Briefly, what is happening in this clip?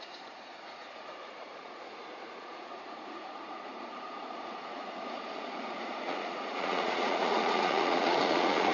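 New York City subway train approaching, passing close at speed and pulling away.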